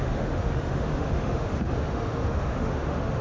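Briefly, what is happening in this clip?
Steady rush of a shallow river flowing around rocks.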